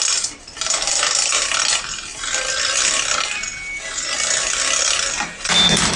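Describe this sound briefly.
An MBK bicycle's drivetrain being turned by hand on a workstand: the chain running over the chainring and sprockets, with the rapid ratcheting clicks of the rear freewheel.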